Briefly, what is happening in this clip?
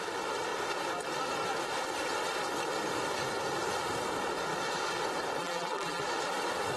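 Steady rush of shallow river water, stirred by elephants wading through it.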